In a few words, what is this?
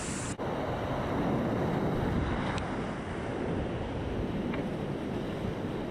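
river rapids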